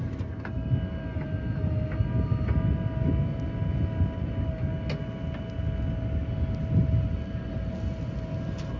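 JCB 3DX backhoe loader's diesel engine working under load as the backhoe digs red soil and swings it over to dump into a tractor trolley. A low rumble runs under a steady high whine, with scattered knocks and scrapes of the bucket in the soil, loudest about six and a half seconds in.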